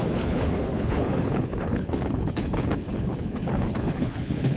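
Passenger train running along the track: a steady rumble and hiss with frequent irregular clicks and knocks of the wheels and carriages.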